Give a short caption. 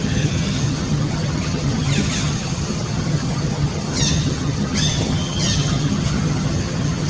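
Young long-tailed macaques giving about six short, shrill squeals, each sweeping quickly down in pitch.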